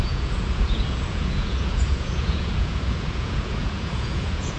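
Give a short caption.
Outdoor ambience: a steady low rush with faint, scattered bird chirps.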